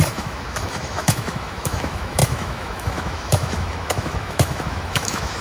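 Footsteps of someone walking on a paved path, one heavier step landing about once a second, over a low steady rumble.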